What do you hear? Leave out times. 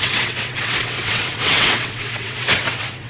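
Plastic bubble wrap rustling and crinkling in uneven surges as it is pulled off a cardboard box by hand, with a few sharp crackles. A steady low hum runs underneath.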